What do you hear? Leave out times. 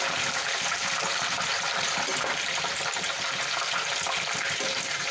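Battered snack pieces deep-frying in hot oil in a kadai, crackling steadily, with now and then the clink and scrape of a metal slotted spoon stirring them.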